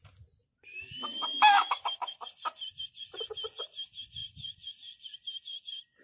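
Rooster clucking in short bursts, the loudest about one and a half seconds in, over a high, rapid trill of about six notes a second. The trill starts with a rising note about half a second in and stops near the end.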